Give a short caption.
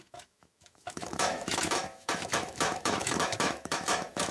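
Clicks, knocks and scraping of a CPU heatsink-fan and its plastic retention bracket being handled on a motherboard.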